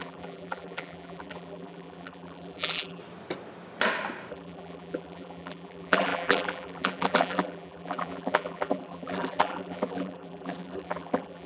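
A rag rubbing over a large steel tongue-and-groove pliers, with the pliers knocking and clicking against a hard work board as it is shifted and its handles opened. A few louder scrapes and knocks come in the first half, then a run of small clicks.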